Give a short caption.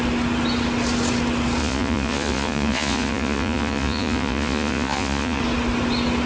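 McNeilus rear-loader garbage truck running with a steady hum as trash bags are thrown into its hopper, landing with a few thumps.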